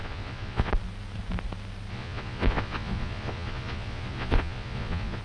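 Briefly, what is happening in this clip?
Unscored stretch of an old newsreel film soundtrack.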